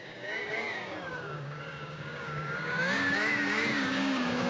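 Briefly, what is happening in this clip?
Fan-cooled two-stroke Ski-Doo racing snowmobile at full throttle.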